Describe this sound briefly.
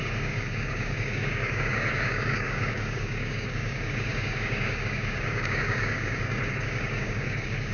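Fire apparatus engine running steadily, a constant low hum with a steady hiss over it.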